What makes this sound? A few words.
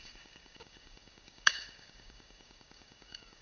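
shotgun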